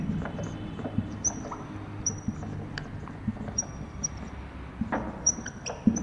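Dry-erase marker squeaking faintly against a whiteboard in short, high strokes while writing, with a few light taps of the tip on the board between strokes.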